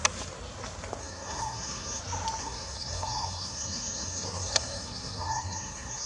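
Birds calling: a rapid run of high chirps starting about one and a half seconds in, over short lower notes repeated about once a second. Two sharp clicks, one just after the start and one near the end, are the loudest sounds.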